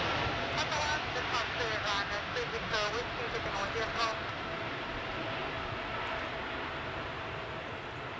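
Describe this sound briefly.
Boeing 777-300ER's two GE90-115B turbofan engines at high thrust during the takeoff run.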